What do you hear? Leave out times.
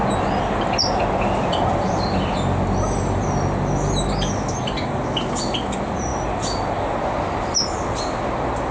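Scattered short, high chirps and tweets from small birds in a mixed aviary over a steady background hiss, with three sharper, louder chips.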